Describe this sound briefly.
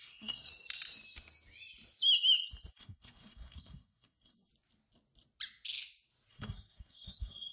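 Brown-chested jungle flycatcher singing in short, high, quickly changing phrases, mixed with other chirps, throughout. Scattered dull low thumps come in clusters.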